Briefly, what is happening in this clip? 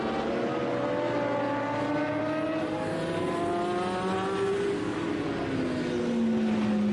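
Racing motorcycles on track, several engines heard at once, each rising steadily in pitch as it accelerates through the gears.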